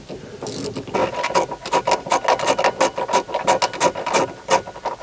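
Small socket ratchet clicking in quick, irregular runs as a bolt on the seat-belt mounting in a car's B-pillar is turned. The clicks begin about a second in.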